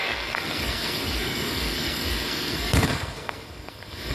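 Fireworks display heard from a distance: a faint pop about half a second in, then one loud aerial shell burst about three seconds in, followed by a smaller pop.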